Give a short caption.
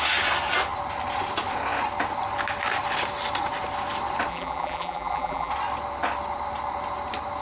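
Old paper banknotes being handled and shifted on a pile.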